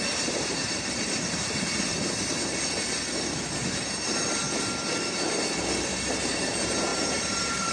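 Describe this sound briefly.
Double-stack container freight train rolling past, with the steady running noise of its wheels and cars on the rails. A few short, faint high-pitched wheel squeals come and go.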